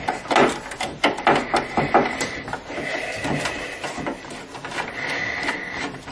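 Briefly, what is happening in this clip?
Irregular clicks and knocks of a tool and metal parts inside a Worcester 25i ERP combi boiler as the screw securing the hydroblock is undone.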